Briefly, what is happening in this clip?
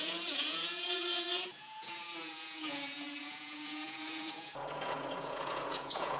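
Handheld rotary tool with a small grinding bit running against the iron of a horseshoe, cleaning rust out of the nail holes: a high motor whine whose pitch rises and falls as it bears on the metal.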